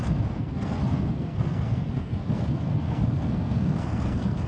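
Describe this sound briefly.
Strong gusty wind buffeting the microphone, a loud steady low rumble that rises and falls with the gusts.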